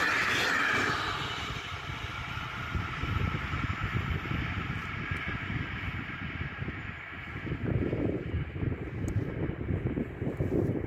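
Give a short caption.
Passenger train passing a level crossing at speed.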